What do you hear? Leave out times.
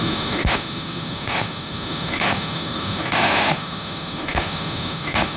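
TIG (argon) welding arc from a Multipro TIG 200A-SA on stainless steel tube.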